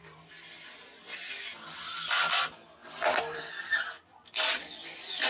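Cordless drill driving screws into a plywood panel: a longer run of the motor about a second in, then several short bursts.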